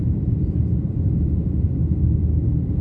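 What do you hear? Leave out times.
Jet airliner cabin noise during the climb after takeoff: a steady low rumble of the engines and rushing air heard from inside the cabin, with a faint steady hum above it.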